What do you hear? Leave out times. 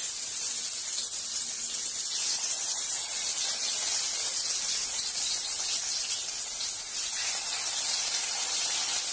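Paneer cubes frying in hot refined oil in a kadai.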